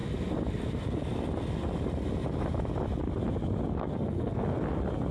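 Steady wind rush on the microphone of a moving vehicle, with engine and road noise underneath.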